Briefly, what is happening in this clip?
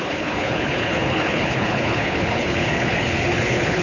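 W7 series Shinkansen train pulling out of the station, its cars rolling past close by with a steady rumble and rush.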